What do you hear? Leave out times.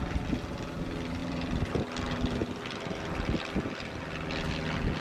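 Steady engine drone with several low held tones and a noisy rumble underneath.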